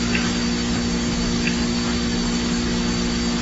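A steady low hum under faint hiss: background noise of the recording, with no other sound.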